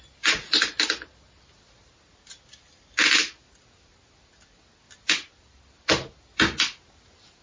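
Small steel ball bearings from a Shimano Front Freewheel System chainring assembly being picked off with tweezers and dropped into a shallow lid: a series of sharp, irregular clicks, some in quick runs of two or three.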